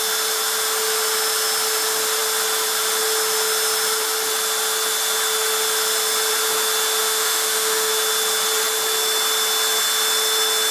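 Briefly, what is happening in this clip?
Spindle of a Fireball V90 CNC router running with a steady whine while drilling a copper-clad circuit board.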